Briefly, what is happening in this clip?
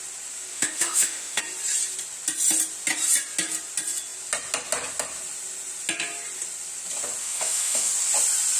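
A steel spatula stirs and scrapes grated turnip in a metal kadhai, clinking against the pan many times over a steady sizzle of frying vegetables.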